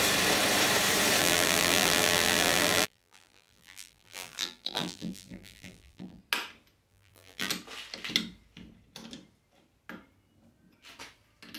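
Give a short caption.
Metal lathe running steadily with a hand tool held to the spinning steel lid disc.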